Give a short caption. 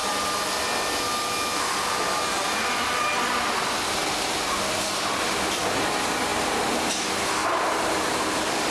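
HOMAG CNC woodworking center running: a steady hiss and whir of machinery with several steady whining tones, as its pneumatic suction-cup gantry handles panels.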